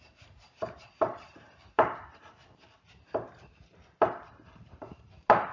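Wooden-handled wire dough whisk beating stiff, sticky rye dough in a glass bowl: about six sharp strokes at an irregular pace, with lighter scrapes between them.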